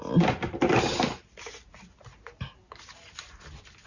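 A throat clearing or a brief vocal sound in the first second or so, then faint rustling and light clicks of paper and craft materials being handled.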